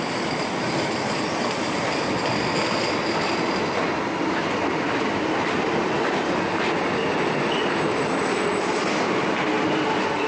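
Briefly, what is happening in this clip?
Electric commuter train at the platform.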